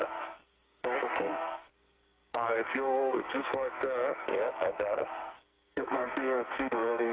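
Radio voice transmissions, thin and cut off at the top, in four short bursts that switch on and off abruptly, with a faint steady tone in the gaps between them.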